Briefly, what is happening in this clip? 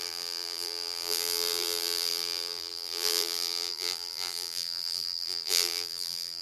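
A steady high-pitched insect drone over the whine of small RC crawler trucks' electric motors and gearboxes, which wavers with the throttle.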